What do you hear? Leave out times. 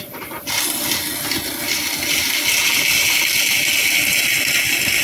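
Metal kidney scraping over the clay bottom of a jar turning on a pottery wheel, compressing and polishing the base.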